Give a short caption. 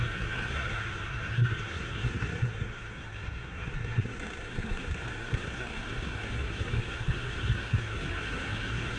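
Go-kart engine running under the driver, its pitch rising and falling again and again as it revs out of corners and backs off into them.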